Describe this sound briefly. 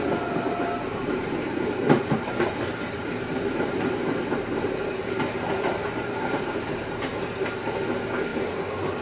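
Fiat-built ex-Swedish Y1 diesel railcar running along the track, heard from the driver's cab: a steady drone of the diesel engine and wheels on the rails.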